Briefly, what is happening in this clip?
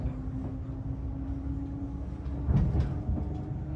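Inside a moving local train.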